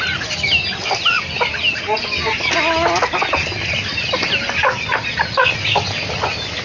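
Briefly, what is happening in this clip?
A flock of chickens clucking as they feed, with frequent sharp taps of beaks pecking feed from a split-bamboo trough.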